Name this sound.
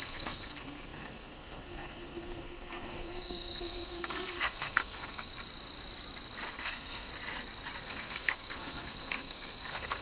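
insects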